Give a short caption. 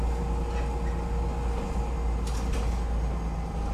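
LAZ A183D1 diesel city bus driving: a steady low engine rumble with a constant whine.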